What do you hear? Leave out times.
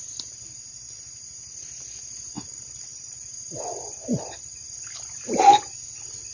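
Crickets and other night insects trilling steadily.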